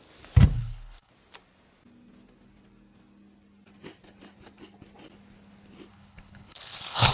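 A single heavy thump about half a second in. Near the end, plastic food-handling gloves and a plastic bag rustle and crinkle loudly while pastries are packed into it.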